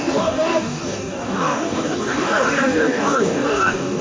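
Several voices talking over one another: chatter among players and spectators at a cricket ground.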